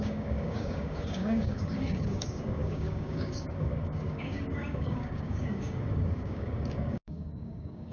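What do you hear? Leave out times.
Edinburgh tram (CAF Urbos 3) pulling into a stop.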